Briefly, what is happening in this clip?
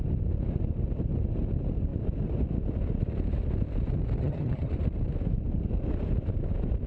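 Touring motorcycle ridden at speed on a winding road: a steady, dense low rumble of engine, tyres and wind buffeting the microphone.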